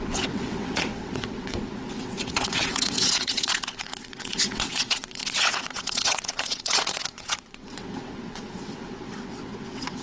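Foil wrapper of a Topps Chrome trading-card pack crinkling and tearing as it is ripped open by hand, a dense run of crackles from about one and a half to seven and a half seconds in, then quieter handling of the cards.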